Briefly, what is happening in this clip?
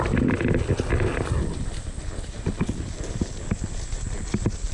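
A saddle mule walking under a rider through tall grass: a run of hoof falls and knocks over the steady brush of grass.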